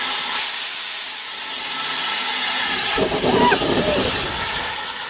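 Steady hiss of steam escaping from a standing saddle-tank steam locomotive. A short, louder rumble breaks in about three seconds in.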